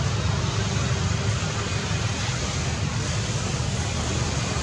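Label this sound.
ambient noise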